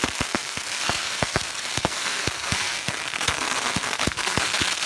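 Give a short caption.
Consumer fireworks cake ("Titan") firing shot after shot: a continuous hiss of launches thick with crackling and popping. It starts abruptly.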